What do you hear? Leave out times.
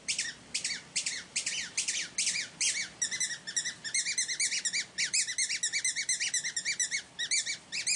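A small bird chirping.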